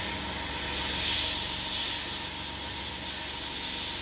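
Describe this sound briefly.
Abrasive blast gun in a blasting cabinet, spraying a steady hiss of blasting media onto the brass head and burner tube of an old blowtorch, with a faint steady hum underneath.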